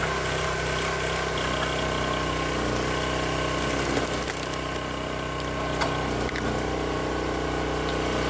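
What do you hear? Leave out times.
Hydraulic log splitter's small gas engine and pump running steadily.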